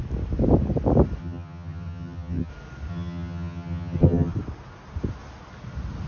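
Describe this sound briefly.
Wind buffeting the microphone as a low rumble, broken by a dozen or so irregular knocks and thumps from movement and handling.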